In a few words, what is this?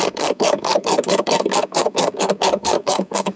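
ratchet wrench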